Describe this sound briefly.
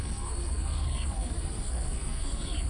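Outdoor ambience: wind rumbling on the microphone under a steady high insect drone, with many short falling chirps scattered throughout and a few brief knocks from handling the rod and reel.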